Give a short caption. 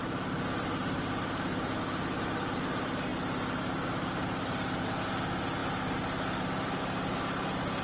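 18 HP diesel engine of a plastic and paper grinding machine running steadily.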